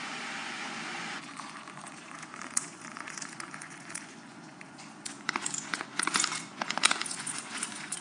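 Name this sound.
pouring water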